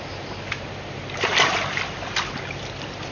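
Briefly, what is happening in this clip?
Water trickling and splashing in irregular bursts.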